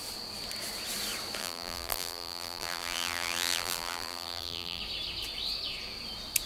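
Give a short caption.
Camping gear packed by hand into a stuff sack: fabric rustling and handling noises.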